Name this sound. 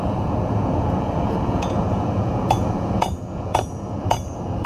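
hammer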